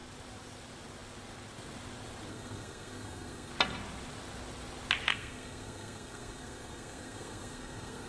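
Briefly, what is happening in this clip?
Snooker balls clicking.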